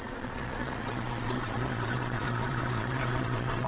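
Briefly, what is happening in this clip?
Homemade chicken plucker's electric motor running steadily, driving the washing-machine drum's finned bottom plate through a V-belt, with a low hum.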